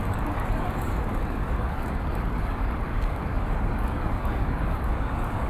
中山區新庄里, Taipei City - Riverside Park
Walking along the river, Pedestrian, Traffic Sound, A lot of people riding bicycles through
Binaural recordings, ( Proposal to turn up the volume )
Zoom H4n+ Soundman OKM II
Taipei City, 汐止五股高架段, 16 February 2014, 16:24